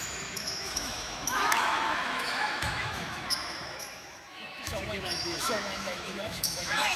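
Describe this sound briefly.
Live basketball game sound in a gym: a basketball bouncing on the hardwood floor amid spectators' voices and shouts, in bouts that change abruptly from clip to clip.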